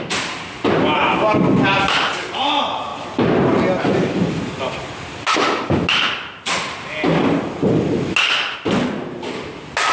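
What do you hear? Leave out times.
A baseball bat striking pitched balls again and again in a batting cage.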